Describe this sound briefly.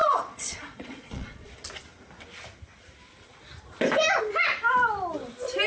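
Young children's voices: short high-pitched calls and exclamations that rise and fall in pitch.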